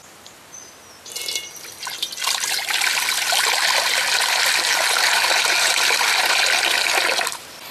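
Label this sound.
pouring water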